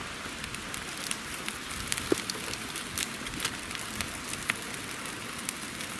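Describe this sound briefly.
Young wood campfire of dry sticks crackling, with sharp pops scattered irregularly over an even hiss.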